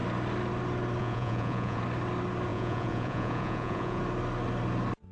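Shopsmith lathe running steadily with a strong low hum while its duplicator cutter turns a wooden spindle blank round. The sound cuts off abruptly near the end.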